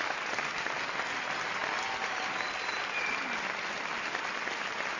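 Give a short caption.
A large audience clapping steadily and densely, with occasional cheers and shouts rising over the applause.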